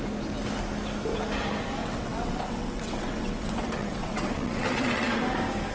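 Indistinct conversation of several people in a large, echoing hall, over a steady low hum. A brief louder burst of noise comes about four and a half seconds in.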